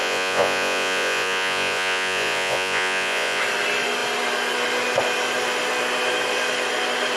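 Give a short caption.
Electric hand mixer running steadily at speed, its beaters creaming butter and sugar in a ceramic bowl. Five short sharp knocks against the bowl are spread through it.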